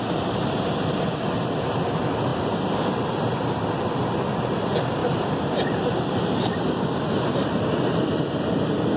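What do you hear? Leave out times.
Helicopter in flight heard from inside the cabin: a loud, steady noise of rotor, engine and rushing air, with a faint steady hum in it.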